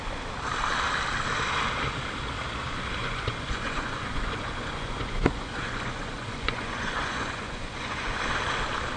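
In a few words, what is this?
waves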